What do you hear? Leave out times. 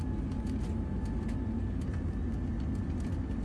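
Airbus A320neo's CFM LEAP-1A jet engines heard from inside the cabin: a steady idle hum.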